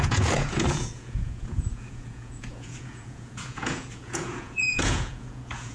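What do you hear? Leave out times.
A door with a lever handle being opened and shut.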